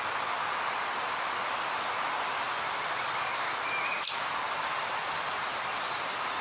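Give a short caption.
Steady hiss of background ambience with scattered small bird chirps throughout, broken by a few sharp, short clicks or calls.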